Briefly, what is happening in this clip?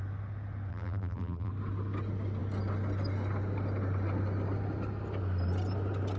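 Komatsu crawler bulldozer's diesel engine running with a steady low drone while it pushes dirt and rock with its blade, with scattered clanks and knocks from the tracks and stones.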